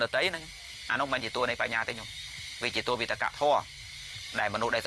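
A man's voice giving a Buddhist sermon in Khmer, speaking in short phrases with brief pauses, over a faint steady hiss.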